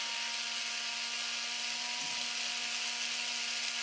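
Cordless electric screwdriver running steadily at one speed with a constant motor whine, unscrewing a fastener from an RC truck's rear hub. There is a slight wobble in the whine about two seconds in.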